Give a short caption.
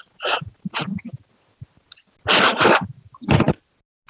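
A few short breath and mouth sounds picked up by a close computer microphone.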